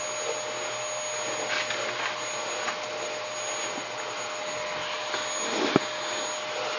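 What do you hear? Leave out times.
Dell T5500 workstation's cooling fans whirring steadily.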